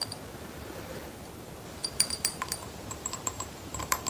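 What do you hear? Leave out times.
A small glass jar of blue liquid with a metal screw lid, tapped with fingernails and a thin metal stick.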